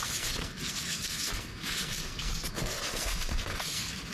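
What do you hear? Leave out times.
Rustling in brush and leaf litter, broken by irregular sharp snaps and knocks, as of someone moving about and handling sticks or branches.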